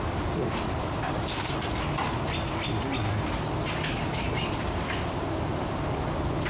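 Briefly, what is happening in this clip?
Outdoor ambience: a steady high insect drone, with runs of short, high chirps from a bird.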